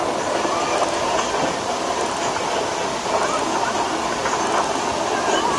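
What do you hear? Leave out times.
Theme-park ride train running along its track, heard through a phone's speaker, with faint crowd voices underneath.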